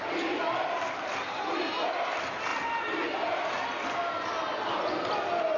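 Basketball game sounds in an arena: spectators chattering and calling out while a basketball bounces on the hardwood court, with several sharp bounces heard.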